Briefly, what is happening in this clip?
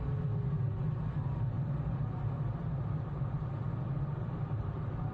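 Steady low rumble of air rushing past the cockpit of an ASW 28-18E glider in flight.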